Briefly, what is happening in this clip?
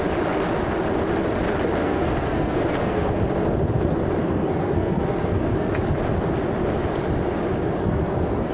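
Steady engine and road noise heard from inside a moving car.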